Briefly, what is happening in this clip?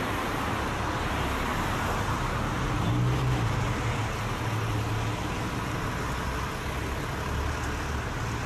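Road traffic on a city street: cars and trucks passing with their engines running.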